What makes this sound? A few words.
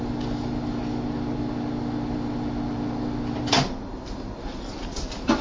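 hum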